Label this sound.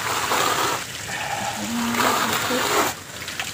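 trowel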